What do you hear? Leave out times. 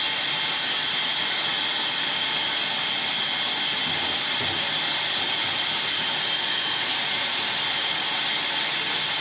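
Large vertical log band saw running, its blade ripping lengthwise through a log as it is fed along the table: a loud, steady sawing hiss over the machine's running noise.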